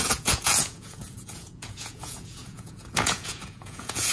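A paper envelope torn open by hand: three quick rips within the first second, then another rip about three seconds in.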